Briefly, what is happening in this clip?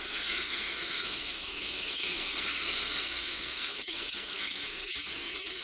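Diced raw chicken breast sizzling steadily as it fries in a stainless steel pan, stirred with a spatula, with a few scattered clicks of the utensil against the pan.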